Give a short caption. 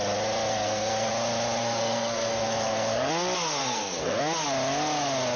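Poulan Woodshark two-stroke chainsaw idling.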